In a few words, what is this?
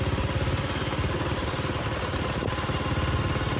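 hand tractor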